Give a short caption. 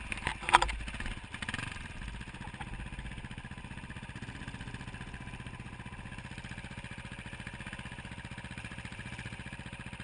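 Dirt bike engine running as the bike is ridden along a bumpy trail, with sharp knocks and clatter.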